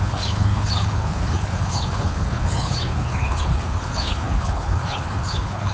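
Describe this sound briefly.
Small songbirds chirping again and again.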